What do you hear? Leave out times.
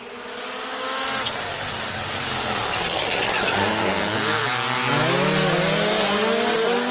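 Rally1 hybrid rally cars at full speed on a tarmac stage, their engines' pitch climbing and dropping through gear changes.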